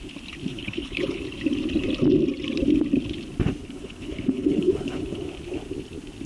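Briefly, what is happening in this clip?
Muffled underwater sound heard through a waterproof camera housing: a steady swishing of water with irregular knocks and bumps throughout, and a couple of brief moments where it goes almost quiet.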